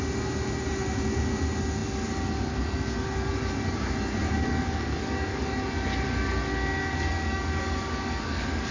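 Steady electrical and mechanical hum of a powered-up Hardinge XR700 vertical machining center standing idle, its spindle not yet running: a low rumble with several steady tones above it and a few faint ticks near the end.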